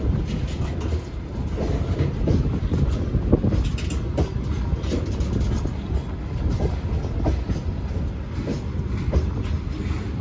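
Freight train of open-top gondola wagons rolling past, its wheels on the rails giving a steady low rumble with irregular clanks and clicks.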